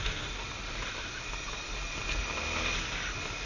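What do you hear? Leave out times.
Honda XR250 Tornado dirt bike riding along, its single-cylinder four-stroke engine running steadily under wind and road noise, swelling in level a couple of times.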